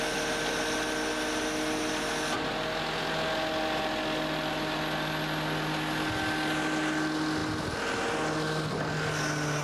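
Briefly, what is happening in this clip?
Tow truck on the move: a steady engine drone with road noise, its pitch shifting slightly a few times.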